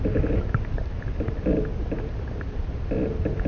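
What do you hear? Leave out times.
Underwater sound picked up by a camera just below the surface: a steady low rumble of water, with faint clicks and a few short, muffled voice-like sounds from above the water.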